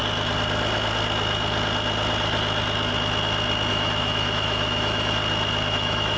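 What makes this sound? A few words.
tractor engine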